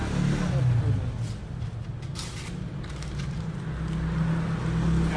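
A steady low mechanical hum, like an engine or machine running, with faint voices and a sharp click about two seconds in.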